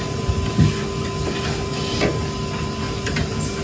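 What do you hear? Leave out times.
Upright vacuum cleaner running with a steady whine and occasional knocks.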